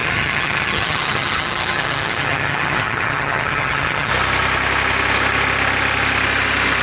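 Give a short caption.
Farm tractor's diesel engine running steadily close by as it pulls a mouldboard plough through the soil under load.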